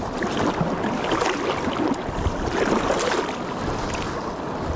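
River water rushing steadily, a little louder about midway through.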